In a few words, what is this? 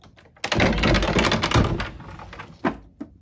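clatter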